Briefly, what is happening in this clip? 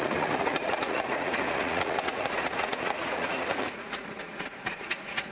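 British Rail first-generation diesel multiple unit passing close by through a junction, its wheels clicking over rail joints and pointwork.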